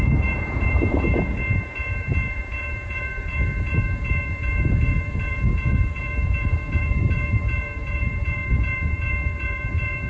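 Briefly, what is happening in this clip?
Locomotive air horn on BNSF 7438, a GE Evolution-series (GEVO) unit, sounding one long steady chord as the train approaches; the uploader takes it to be a Nathan K5LLA five-chime horn, though with some doubt.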